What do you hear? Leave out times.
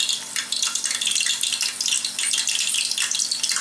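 Grated potato pressed between two tea strainers deep-frying in hot oil.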